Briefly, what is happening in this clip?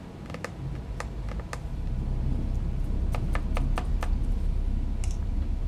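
Wooden chess pieces clicking down on a wooden board in a string of quick moves.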